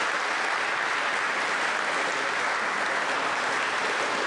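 Audience applauding steadily, with a heavy thud near the end as a student is thrown onto the mat.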